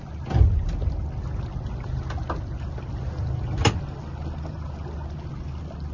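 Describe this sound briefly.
Small wooden motorboat's engine running at idle, a steady low hum.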